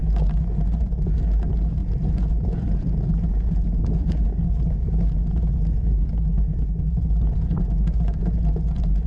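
Steady low rumble of a bicycle riding over a rough gravel track, picked up by a camera mounted on the bike, with faint scattered ticks of stones under the tyres.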